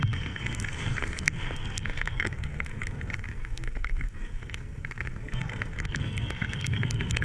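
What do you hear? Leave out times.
Wind rushing over an action camera's microphone while riding a wing foil board over the water: a low rumbling rush that swells and eases, scattered crackles, and a thin high whistle that fades in and out.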